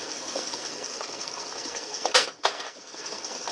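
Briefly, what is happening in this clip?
Homemade can crusher's two electric motors running steadily with a high whine.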